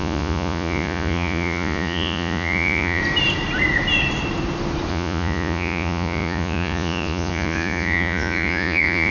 Beselich Niedertiefenbach, Ton - evening ambience
place revisited, warm summer evening
(Sony PCM D50, internal mics)
Germany